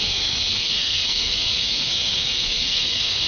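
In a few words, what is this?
insects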